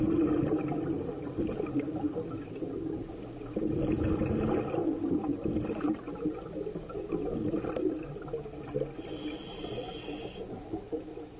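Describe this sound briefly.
Scuba diver breathing through a regulator underwater.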